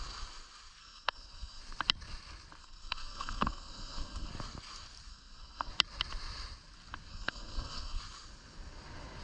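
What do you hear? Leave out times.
Skis scraping and carving over firm snow, with wind rushing on the microphone and frequent sharp clicks and knocks.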